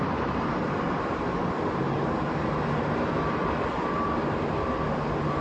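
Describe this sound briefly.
Jet engines of a Qantas Boeing 737-800 landing and rolling out on the runway: a steady rushing noise.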